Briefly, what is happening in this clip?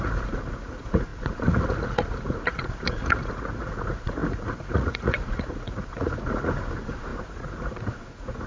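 Water lapping and splashing against the nose of a paddleboard under way, a continuous low rumble with scattered sharp drip and splash clicks.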